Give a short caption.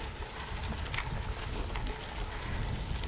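Wind buffeting the microphone of a camera on a bicycle riding fast on a gravel road, a steady low rumble with a few sharp clicks from the bike over the gravel.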